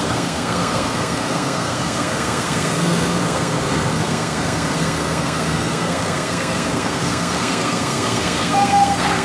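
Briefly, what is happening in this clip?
Meat-processing plant machinery running, a steady mechanical whir and hum with a few constant tones.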